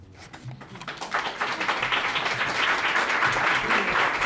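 Audience applauding at the end of a poem reading: a few claps begin and quickly swell within about a second into steady, dense clapping.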